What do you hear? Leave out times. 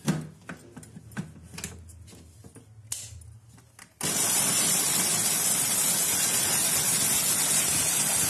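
Electric mixer grinder grinding roasted black cardamom pods to a coarse powder. A few knocks and clicks come first.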